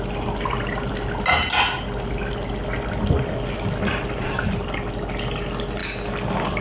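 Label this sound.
pot and spoon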